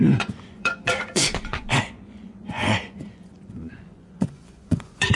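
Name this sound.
knocks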